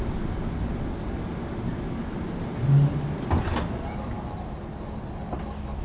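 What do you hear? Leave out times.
Interior of a Vienna tram standing at a stop, with a low rumble and scattered clicks and knocks.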